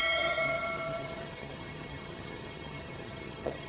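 A single metallic strike ringing out like a bell, its several tones fading over about a second and a half, over a steady background hiss of noise.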